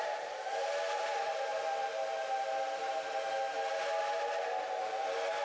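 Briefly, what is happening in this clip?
Steam whistle of 2-8-2 locomotive No. 190, its original USATC whistle, sounding a chord in two long blasts.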